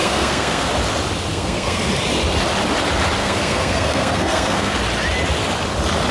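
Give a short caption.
Small waves washing in on a sandy shore.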